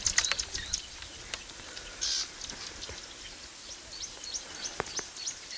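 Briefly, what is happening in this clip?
Small birds chirping, with quick runs of high ticking calls and scattered sharp clicks and rustles in the grass.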